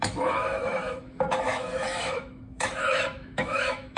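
Kitchen utensil scraping against a bowl or pan: a series of about five scraping strokes, each starting with a click.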